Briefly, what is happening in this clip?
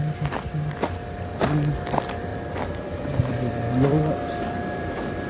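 Footsteps on a dry grass lawn.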